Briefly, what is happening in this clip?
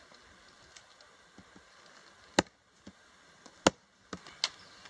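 Irregular sharp knocks.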